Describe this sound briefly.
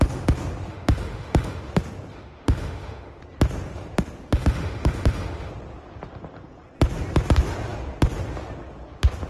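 Fireworks barrage.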